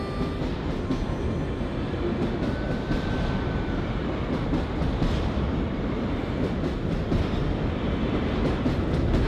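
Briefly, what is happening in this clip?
Freight train approaching, its rumble growing steadily louder.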